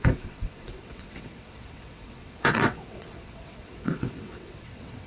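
Thin wooden model-kit parts being handled and fitted together by hand: a few light clicks and knocks, the loudest about two and a half seconds in.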